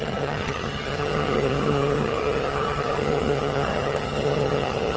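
Slant-PRO CNC lathe running a boring bar inside a deep bore in a series of short passes, flood coolant spraying against the enclosure window. A steady machine sound with a constant hum throughout.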